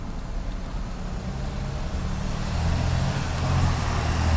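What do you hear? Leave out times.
A motor vehicle passing on the street.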